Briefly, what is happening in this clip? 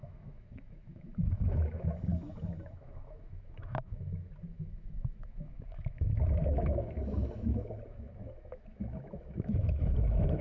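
Scuba diver breathing through a regulator underwater: a hiss on each inhalation.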